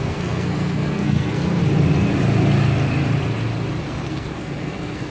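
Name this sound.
water pump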